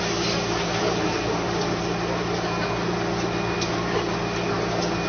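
Steady interior hum of a stationary former Seibu Red Arrow electric train, its ventilation and auxiliary equipment running, with a few faint clicks.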